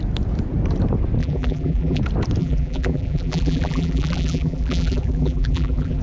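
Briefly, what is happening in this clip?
Wind buffeting the microphone in a steady low rumble, with water slapping and splashing against a kayak's hull in many short, irregular splashes.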